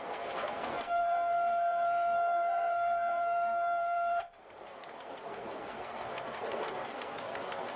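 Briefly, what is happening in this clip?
Cab of an FS E.656 electric locomotive running at speed: steady rolling and traction noise.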